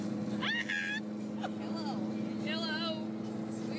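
Steady drone of a car's engine and road noise heard from inside the cabin while driving, with a woman's high-pitched excited voice and laughter about half a second in and again near three seconds.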